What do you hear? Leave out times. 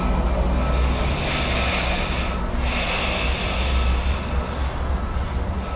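Steady low background rumble.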